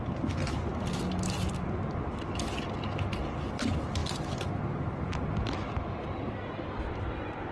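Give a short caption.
Irregular light clicks and taps over a steady low background noise.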